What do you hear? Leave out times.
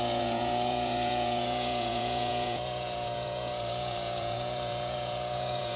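Engine of a motorized crop-sprayer pump running steadily at constant speed while spraying weed killer on alfalfa.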